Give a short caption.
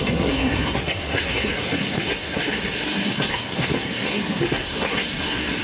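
TEP70BS diesel locomotive sounding its horn in long, steady blasts as it approaches, the tone changing a few times.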